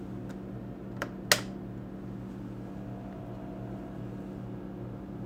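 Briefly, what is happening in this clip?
A single sharp click.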